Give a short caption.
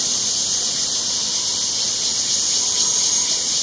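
Dense chorus of insects, a steady high-pitched hiss that shifts slightly in pitch a few times.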